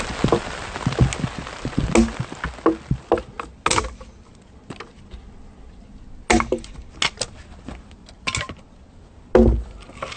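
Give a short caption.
Wood cracking and knocking.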